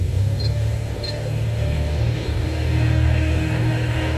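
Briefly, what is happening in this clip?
Diesel locomotive engine rumbling as it approaches, growing steadily louder.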